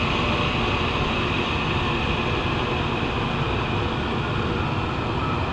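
Steady whirring hiss of a running electric shop machine, slowly getting quieter.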